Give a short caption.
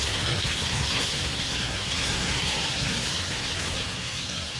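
Chicken pieces frying in hot oil in a wok, a steady crackling sizzle.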